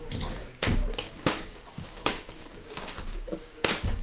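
A shrink-wrapped cardboard box being handled and tipped up on a table. Its plastic wrap rustles, and there are four sharp knocks and taps, the last near the end.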